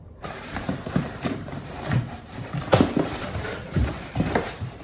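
Cardboard shipping box being handled and turned over, with irregular light knocks, taps and scrapes of cardboard.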